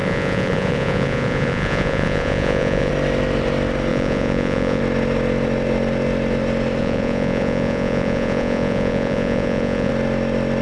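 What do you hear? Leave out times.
Ducati Streetfighter V4's V4 engine pulling away from a stop and accelerating hard. The pitch climbs and drops back at several quick upshifts.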